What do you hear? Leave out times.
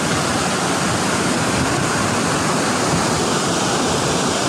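Steady rush of falling water from a waterfall, an even roar with no change in level.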